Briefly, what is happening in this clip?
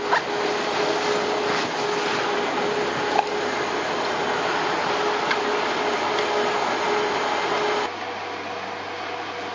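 Small cooling fans of an AIRGEAR fan-cooled jacket running with a steady whir and a held hum.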